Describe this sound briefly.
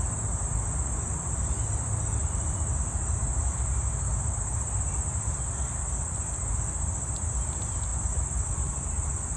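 Steady, high-pitched chorus of insects trilling without a break, over a continuous low rumble.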